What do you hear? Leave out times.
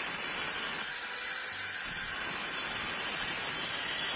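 Handheld angle grinder with a cutting disc cutting into a concrete wall: a continuous high whine over the grinding noise.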